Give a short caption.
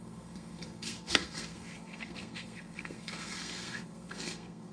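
A kitchen knife cutting red potatoes into chunks on a plastic cutting board, with a few sharp knocks of the blade on the board between softer slicing and scraping.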